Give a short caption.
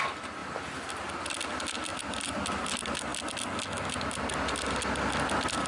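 Handling noise on the camera microphone and rustling of a nylon puffer jacket while walking.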